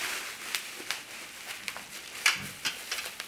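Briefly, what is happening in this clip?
Plastic bubble wrap and packaging bags rustling and crinkling as they are pulled open and handled, with irregular crackles and several louder crinkles.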